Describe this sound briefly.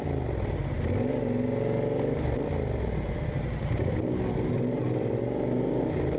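Yamaha Super Ténéré 1200's parallel-twin engine running while the bike rides slowly through traffic, its pitch rising and falling with the throttle.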